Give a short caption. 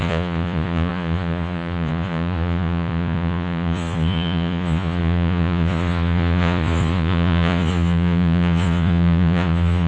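Steady low rumble of road traffic.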